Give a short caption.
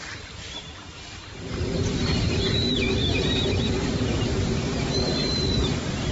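Outdoor park ambience with small birds calling.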